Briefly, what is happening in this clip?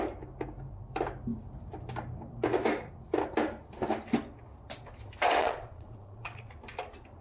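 Metal hand tools clinking and knocking at irregular intervals, like sockets and wrenches being picked up and set down, over a steady low hum.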